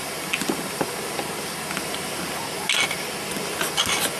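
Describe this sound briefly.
Camcorder handling noise: scattered small clicks and ticks over a steady hiss.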